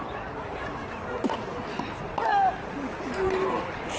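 Tennis ball struck by rackets in a rally on a grass court: three or four sharp pops about a second apart. The loudest pop is followed at once by a short vocal grunt from the hitter.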